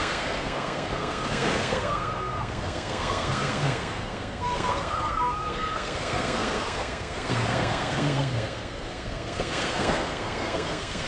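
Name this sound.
waves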